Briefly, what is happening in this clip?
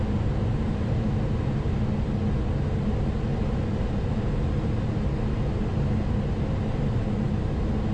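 Steady flight-deck noise of a Boeing 737 on approach.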